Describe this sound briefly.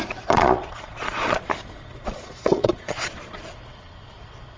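A small cardboard trading-card box being handled and opened with a knife.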